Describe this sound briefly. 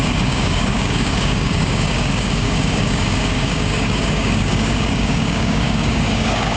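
Fire engine's engine running steadily to drive its water pump and feed the hoses: a constant, even drone with a steady hum.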